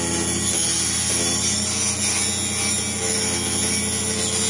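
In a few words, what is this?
table saw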